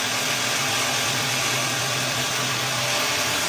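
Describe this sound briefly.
Handheld power cutting tool running steadily, cutting the truck's old exhaust loose.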